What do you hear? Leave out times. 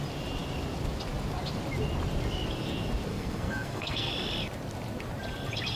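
A songbird calling in short repeated phrases.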